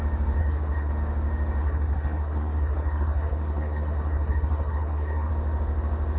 Sound effects > Other mechanisms, engines, machines
A recording of the inside of a train from a recent trip to London using a contact mic.
contact, field, mic, recording, rumble, train